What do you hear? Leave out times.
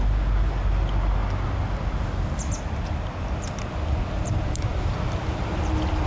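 Wind rumbling on the microphone of a body-worn camera, a low, uneven buffeting over a steady outdoor hiss, with a few faint high ticks.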